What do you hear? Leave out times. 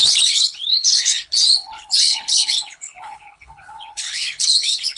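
Finches chirping busily, with many short high calls overlapping almost without pause and a few lower whistled notes among them.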